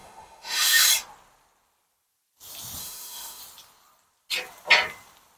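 Metal spatula scraping across the steel top of a flat-top griddle while turning asparagus, in separate strokes: a sharp one about a second in, a softer longer one midway, and two quick scrapes near the end.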